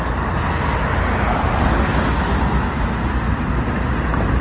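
Steady vehicle noise: a low rumble with an even hiss, as of a car moving on the road.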